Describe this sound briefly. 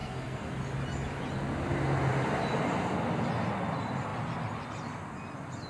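Outdoor street ambience.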